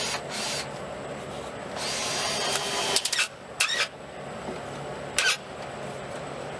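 Cordless drill driving screws into a sheet-metal gutter, in short runs, the longest just over a second, with a few sharp clicks around the middle.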